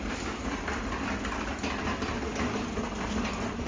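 Steady low rumbling shop background noise with faint irregular clatter.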